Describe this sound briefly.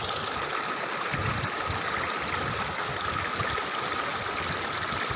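Shallow stream running over rocks and pebbles: a steady rush of water.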